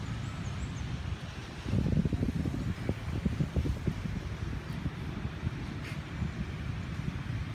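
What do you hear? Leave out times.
Outdoor city ambience: a steady low rumble of distant road traffic mixed with wind buffeting the phone's microphone.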